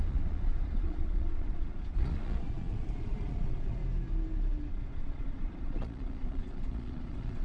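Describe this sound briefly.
Diesel engine of a grab lorry heard from inside the cab: idling.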